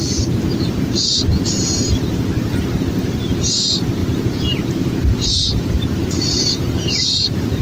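Birds calling with short high chirps, about six of them spaced a second or two apart, over a steady low rumble.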